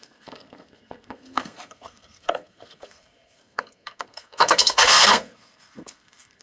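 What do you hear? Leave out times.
A cordless drill running in five short bursts, driving screws to fix a plywood rack to the wall, with light clicks and clatter of handled tools and fixings between the bursts.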